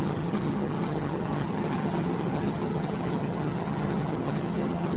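Biomass straw briquette machine running while pressing straw into briquettes, a loud, steady mechanical drone with a constant low hum.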